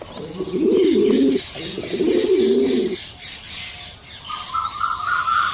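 A pigeon cooing in two low phrases of about a second each, with small birds chirping high above. Near the end a higher, pulsing bird call comes in for about a second and a half.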